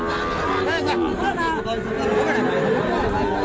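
Men chattering in a crowd, with cattle mooing among them.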